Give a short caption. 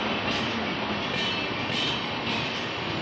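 Maurya Express passenger coaches rolling past close by: a steady rumble of wheels on rail, broken by sharp clicks as wheels cross rail joints. The rumble slowly gets quieter.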